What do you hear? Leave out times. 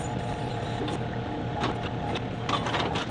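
John Deere 2038R compact tractor's three-cylinder diesel running steadily while its backhoe digs out a stump, with frequent sharp knocks and clanks from the bucket working through roots and dirt.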